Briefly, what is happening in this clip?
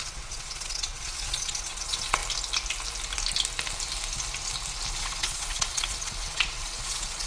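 Batter-coated leaves deep-frying as bajji in hot oil: a steady sizzle with frequent sharp crackles and pops.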